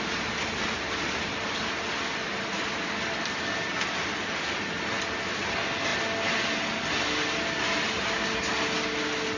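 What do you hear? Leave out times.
Fully automatic horizontal hydraulic baler running: a steady hum from its motor and hydraulic pump under a constant noisy din of the machine working.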